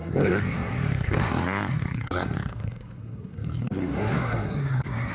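Side-by-side UTV engine revving up and down, with several short bursts of scraping and clatter in the first few seconds.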